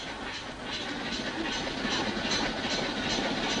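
Train running along the rails, its wheels clattering in an even rhythm over the rail joints, getting a little louder over the span.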